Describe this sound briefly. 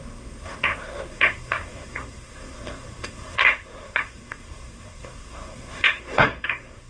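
Juggling balls slapping into the palms as they are caught and thrown.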